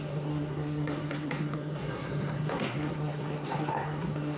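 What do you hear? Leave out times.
Scattered light handling noises, rustles and small clicks and knocks, as a bag of earthworm castings is tied off around an aquarium air stone, over a steady low hum.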